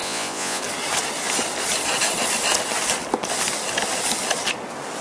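Socket wrench ratcheting as 10 mm bolts are turned out of an engine plate: a rapid run of metal clicks blurring into a hiss, with a few louder clicks.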